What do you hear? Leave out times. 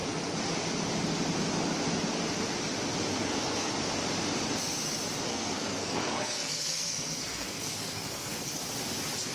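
Steady, loud machinery noise on a steel drum production floor.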